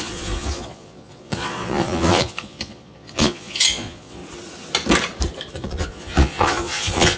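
Cardboard box being handled and opened: the box is turned over and its flaps pulled open. The result is scattered knocks, scrapes and rustles of cardboard, sparse at first and more frequent from about halfway through.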